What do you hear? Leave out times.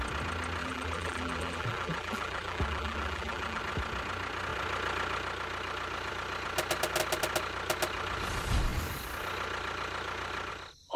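Small electric motor and gears of a miniature toy tractor running steadily.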